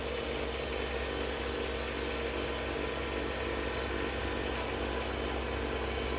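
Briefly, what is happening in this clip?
Kubota BX2822A compact tractor's diesel engine running steadily, driving its front-mounted snowblower as it throws snow; the sound grows a little louder as the tractor comes closer.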